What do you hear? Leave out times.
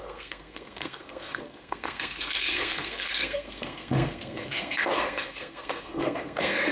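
Hands handling a small plastic toy and its paper leaflet on a table.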